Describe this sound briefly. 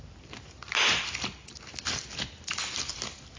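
Sticky red glitter slime being pulled from its tub, stretched and squeezed between the fingers. It crackles and pops in quick runs.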